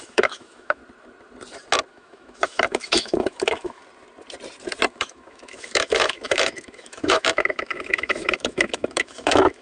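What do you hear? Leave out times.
Irregular clicks, rattles and scrapes of cable ends and a small tool being handled while battery cables are wired into the screw terminals of an MPPT solar charge controller.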